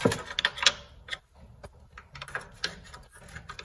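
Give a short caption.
Scattered metal clicks, knocks and scraping as a Chevy Silverado's upper control arm is pried and wiggled free of its frame mount.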